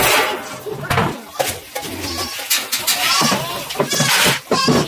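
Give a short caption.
Goats bleating over and over in wavering, quavering calls. The scrape and clank of a metal scoop in a metal feed bin and the rustle of poured grain feed come through at times.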